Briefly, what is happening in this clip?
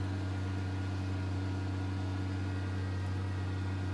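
John Deere tractor's diesel engine running steadily under load, a constant low drone as it pulls a mounted reversible plough through wet soil.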